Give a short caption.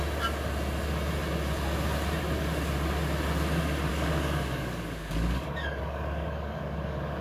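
CAT D5K XL crawler bulldozer's diesel engine running steadily under load as the machine pushes soil.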